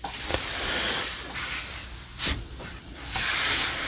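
Hard plastic toy parts handled and fitted together: a faint rubbing hiss with light clicks about half a second in and again about halfway, as a small arm-blaster accessory is worked onto a transformable robot figure's arm.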